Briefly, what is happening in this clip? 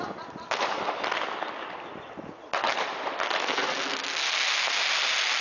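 Fireworks going off.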